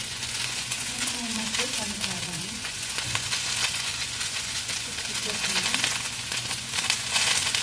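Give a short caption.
Cut long beans tipped into a hot oiled wok of fried tempeh and aromatics.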